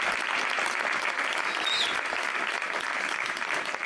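Theatre audience applauding: dense, steady clapping that eases off slightly toward the end.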